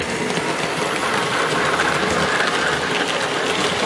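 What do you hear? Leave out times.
Model freight train rolling past on the layout track: a steady running and clattering of small wheels and couplings, louder as the log wagons pass closest.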